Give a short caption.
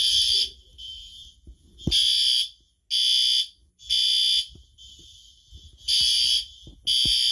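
Fire alarm horns sounding in the temporal-three evacuation pattern: three short high-pitched blasts.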